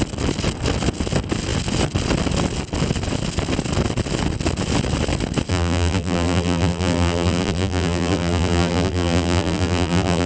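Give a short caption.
Onboard sound of a Caterham Academy race car at speed, with wind buffeting the microphone over the engine.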